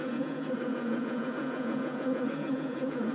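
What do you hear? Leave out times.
Chinese mini lathe running steadily with a boring tool taking a pass inside the bore, a constant motor-and-gear hum with no change in speed.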